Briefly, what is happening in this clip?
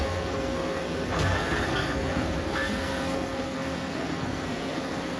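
Steady machine hum from a Doosan Z290SMY CNC turn-mill under power.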